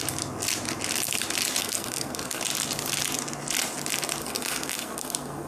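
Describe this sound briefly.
Thin clear plastic packaging crinkling and crackling in the hands as silicone drinking straws are unwrapped from their plastic sleeves.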